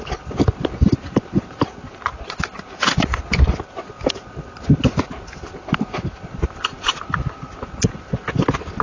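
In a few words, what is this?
tool parts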